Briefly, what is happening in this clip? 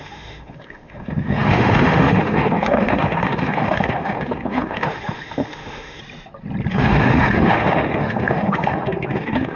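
Scuba diver's exhaled breath bubbling out of an open-circuit regulator, heard underwater.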